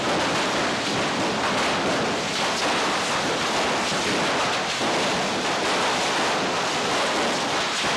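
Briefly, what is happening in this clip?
Several hand-held pole fireworks (Bocairent's traditional canyes) spewing sparks at close range: a loud, continuous, dense hiss that never lets up.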